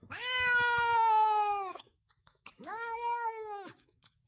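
A domestic cat meowing twice: a long meow of nearly two seconds that drops in pitch at the end, then a shorter meow that rises and falls.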